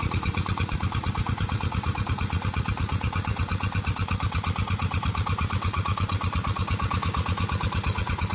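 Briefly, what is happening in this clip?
Single-cylinder diesel engine of a công nông two-wheel tractor running under load, pushing a heavily loaded trailer up a slope, with a rapid, even beat that holds steady throughout.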